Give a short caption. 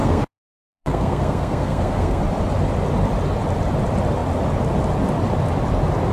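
Shallow river water rushing steadily over a stony bed.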